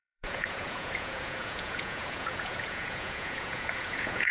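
Small garden waterfall: water trickling and splashing off a cascade of terracotta roof tiles into a pond. It starts about half a second in as a steady sound, with a few sharp drips and a louder splash near the end.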